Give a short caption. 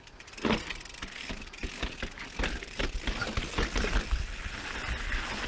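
Mountain bike rolling fast down rocky dirt singletrack: steady tyre noise on dirt and rock, with the bike rattling and knocking as it hits rocks.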